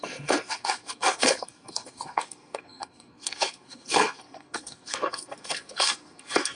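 Folding knife blade sawing and slicing through the packing tape of a taped package, giving quick irregular crackling and crunching strokes of tape and packaging. The loudest rip comes about four seconds in.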